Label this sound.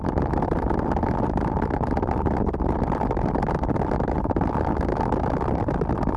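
wind noise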